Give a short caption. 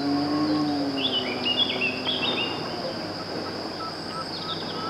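Forest birdsong over a steady high-pitched whine: a few quick chirps.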